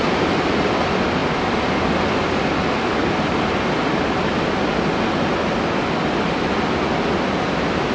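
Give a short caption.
Fast mountain river rushing steadily over a rocky bed, a continuous even roar of water.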